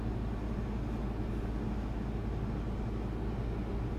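Steady low background hum of room tone, even throughout, with no handling noises or other distinct sounds.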